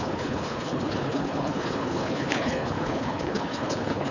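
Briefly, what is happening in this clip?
Steady rumbling background noise with many small clicks and taps scattered through it, from hands pressing and shaping homemade play dough right next to the phone's microphone.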